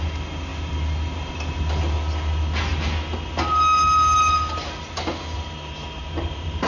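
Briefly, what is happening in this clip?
Tire-shop work noise: a steady low hum with a few sharp metal knocks.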